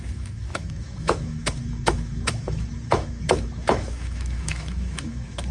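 Repeated chopping strokes on wood, about two or three a second, sharp and short, with a few much harder strikes around the middle.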